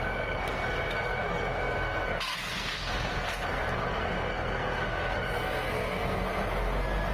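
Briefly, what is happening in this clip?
EMD GP38-2 diesel-electric locomotives' two-stroke V16 engines idling with a steady hum and whine.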